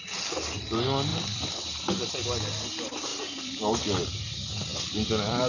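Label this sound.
hiss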